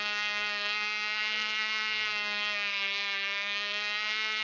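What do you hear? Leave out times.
Cox .049 Babe Bee glow engine, a tiny two-stroke, running flat out at about 13,000 rpm on a 6x3 propeller with its muffler wide open: a loud, steady, high-pitched buzz. The pitch wavers briefly early on.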